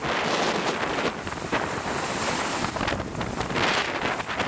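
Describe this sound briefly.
Strong wind buffeting the microphone: a dense, steady rushing noise with a faint high whine through its first two-thirds.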